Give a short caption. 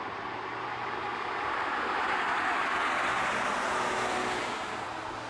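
A hatchback car passes close by on the track.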